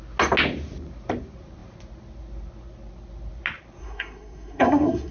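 Pool balls clacking on a pool table: several sharp, separate clicks, then a louder, longer knock near the end that cuts off suddenly.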